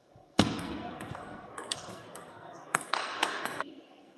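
Table tennis rally: a celluloid-type ball clicking sharply off rackets and table at irregular intervals of about half a second, echoing in a large hall, starting with a loud knock about half a second in.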